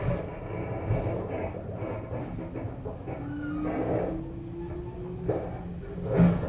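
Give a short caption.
Onboard running sound of a 413 series electric train motor car with MT54 traction motors, accelerating: a low rumble.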